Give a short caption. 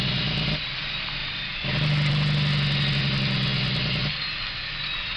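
Kenworth logging truck's diesel engine heard from inside the cab, running loud and steady.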